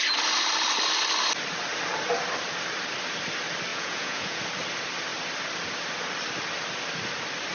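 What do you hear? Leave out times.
Metal lathe running with a boring bar cutting inside a spinning steel bore.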